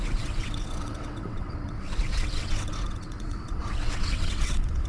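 Outdoor shoreline ambience: a low rumble of wind on the microphone that grows stronger in the second half, with scattered light clicks and crunches and a few faint bird chirps.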